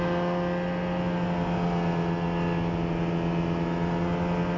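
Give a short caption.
Snowmobile engine running steadily under way, a loud droning note.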